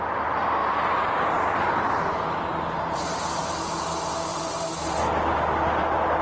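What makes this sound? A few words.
rushing noise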